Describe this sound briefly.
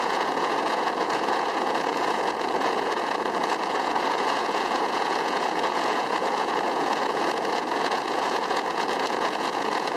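Small motorbike engine running under way with road and wind noise.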